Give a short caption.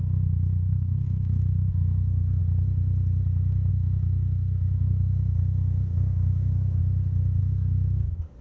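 Yamaha Tracer 900 GT's three-cylinder engine, on an Akrapovic exhaust after a Woolich dyno tune, running at low revs while riding slowly.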